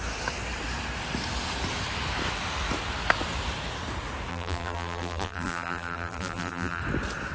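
Outdoor ambience dominated by wind buffeting the microphone: a steady, low rumbling noise with faint scattered ticks.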